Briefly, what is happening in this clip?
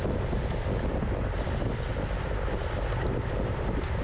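Steady wind rushing over the microphone of a camera mounted on a road bike moving at race speed in a group of cyclists, with a low rumble of tyres on tarmac underneath.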